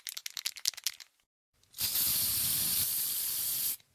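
Aerosol spray paint can shaken, its mixing ball rattling rapidly for just over a second, then a steady spray hiss for about two seconds that stops shortly before the end.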